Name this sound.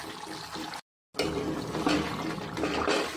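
stirring gravy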